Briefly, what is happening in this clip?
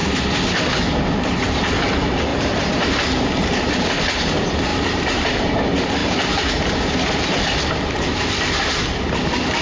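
Regional passenger railcar running at speed, heard from inside the coach: a steady loud rumble of wheels and running gear, with repeated clicks of the wheels passing over rail joints.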